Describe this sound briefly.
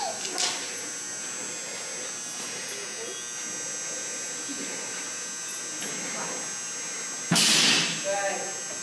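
A person's voice calling during a dog agility run.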